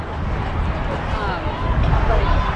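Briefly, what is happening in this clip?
Voices of players and spectators talking around a baseball field.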